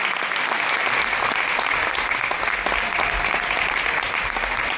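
Live audience applauding, a dense steady patter of many hands clapping.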